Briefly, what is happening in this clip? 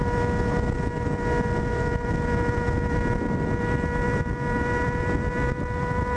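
Yamaha XJ6's 600 cc inline-four engine running at steady revs while cruising, a held, even engine note, with wind rushing over the microphone.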